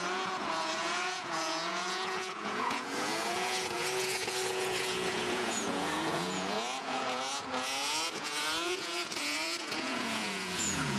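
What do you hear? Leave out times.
BMW E36 drift car's engine revving up and down continually through its slides, with tyre squeal from the spinning rear tyres.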